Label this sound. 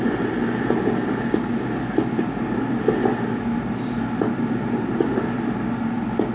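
fireworks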